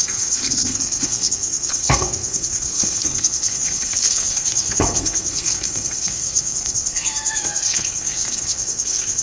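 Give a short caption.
Insects trilling steadily at a high pitch.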